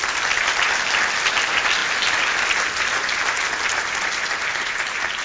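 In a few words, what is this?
applause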